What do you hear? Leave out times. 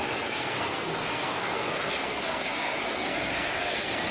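Boeing 777 jet airliner on landing approach with gear down, its twin engines running with a steady roar and a high whine that wavers slightly in pitch.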